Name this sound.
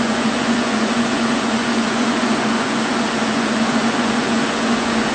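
hum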